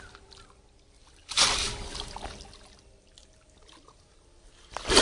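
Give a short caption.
Pond water sloshing and streaming off a wet cast net in four separate bursts as the net, with fish inside, is gathered up and hauled out of the shallow water.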